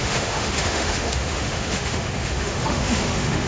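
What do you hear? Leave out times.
Wind buffeting the microphone as a steady low rumble, over the wash of sea waves against the concrete tetrapods of a breakwater, with a few short sharp sounds scattered through.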